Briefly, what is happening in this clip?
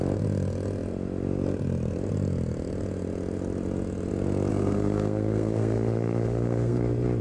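Yamaha R15M's single-cylinder engine with a loud aftermarket full exhaust, riding along with the revs rising and falling through the gears.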